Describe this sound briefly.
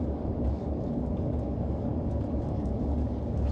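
Coach cruising on an open country road, heard from the driver's seat inside the cab: steady engine and road noise with no change in pace.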